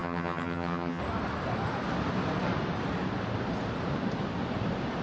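Steady city street ambience: a constant hum of road traffic, with faint passing voices near the end.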